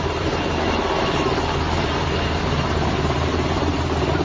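HH-60 Black Hawk helicopter hovering: a steady, rapid rotor chop over a low engine drone, mixed with the even rushing hiss of the flooded river.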